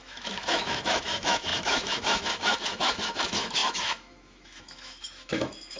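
Hand saw cutting into a wooden board with quick back-and-forth strokes, finishing the inside corner of a notch that a miter saw could not reach. The sawing stops about four seconds in, and a single sharp knock follows shortly before the end.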